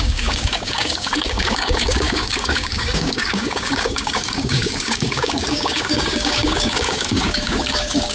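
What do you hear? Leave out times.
Water pouring and trickling steadily, with scattered light clicks and knocks.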